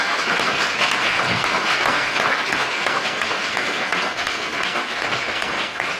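Audience applauding: a dense patter of many hands clapping, with one nearby pair of hands standing out in sharp, even claps about three times a second. The applause starts to fade at the very end.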